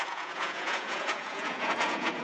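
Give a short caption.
Jet engine roar from Blue Angels F/A-18 Hornets flying past.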